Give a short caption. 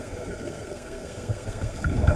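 Scuba divers' regulator breathing heard underwater.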